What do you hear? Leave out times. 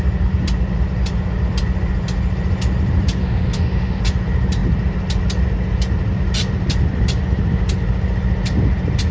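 GE Dash 9-44CW diesel-electric locomotive pulling slowly away, its V16 diesel running loudly under load as a steady deep rumble.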